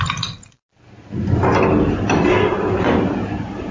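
Fine fizzing crackle from a rusty hammer head in a bubbling chemical bath, then a short dead silence. After that come a few light metallic knocks and scrapes as the wired hammer head is lifted against the rim of a tin can full of liquid.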